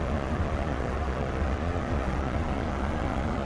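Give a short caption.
Heavy outflow from Jackson Lake Dam's gates churning in the spillway basin: a loud, steady rush of white water with a deep rumble underneath.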